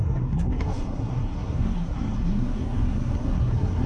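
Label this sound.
truck engine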